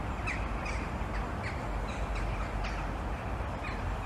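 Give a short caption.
Distant morning birdsong: many birds giving short, scattered calls over a steady low background rumble of outdoor ambience.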